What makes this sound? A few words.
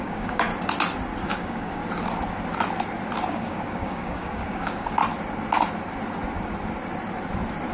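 clay crunching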